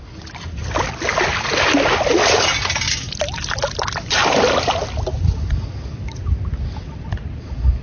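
Water sloshing and draining through the holes of a perforated metal sand scoop as it is lifted out of the river, for about two seconds starting a second or so in, then a short sharp splash around four and a half seconds in.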